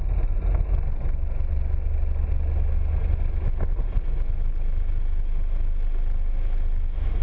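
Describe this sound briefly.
Piaggio MP3 three-wheeled scooter riding steadily along a road, heard from a camera mounted on the scooter: a continuous engine-and-road sound with a strong deep rumble underneath.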